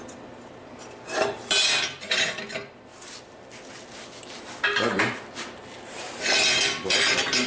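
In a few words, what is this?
hammer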